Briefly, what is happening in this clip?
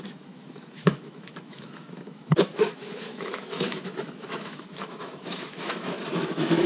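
Plastic wrapping and a cardboard box being handled during unboxing: irregular crinkling and rustling with scattered sharp clicks and knocks.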